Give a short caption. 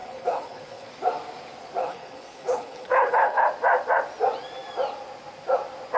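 A dog barking in short repeated barks.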